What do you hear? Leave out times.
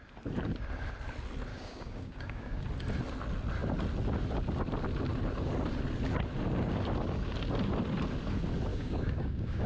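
Wind buffeting the microphone of a bike-mounted camera while a mountain bike rides fast down dirt singletrack, with scattered clicks and knocks from the bike and tyres over rough ground.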